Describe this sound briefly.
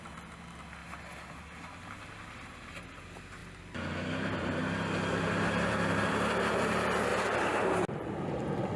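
Ram 2500 Power Wagon's 6.4-liter V8 pickup engine running under load while driving off-road on dirt and gravel, with tyre and road noise. The engine pitch steps up and down.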